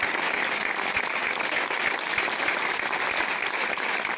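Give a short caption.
Audience applauding: many hands clapping in a dense, steady applause.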